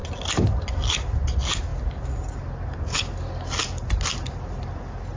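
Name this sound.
pocketknife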